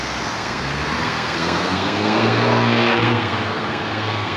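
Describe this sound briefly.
Road traffic passing through an intersection, a steady rush of tyres and engines.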